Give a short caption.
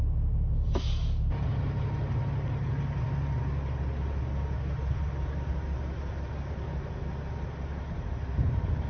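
Peterbilt 379's diesel engine running with a deep, steady rumble, heard from inside the cab as the truck rolls slowly.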